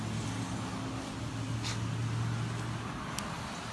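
A steady low machine hum, with a couple of faint clicks.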